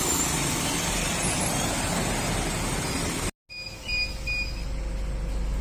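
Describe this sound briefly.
A city bus pulls up at the stop.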